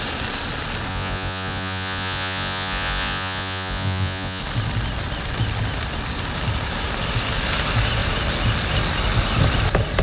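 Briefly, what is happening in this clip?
Steady rain with cars passing on the wet road, their tyres hissing on the wet asphalt.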